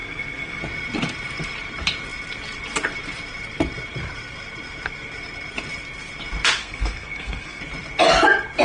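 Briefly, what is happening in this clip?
Household handling noises.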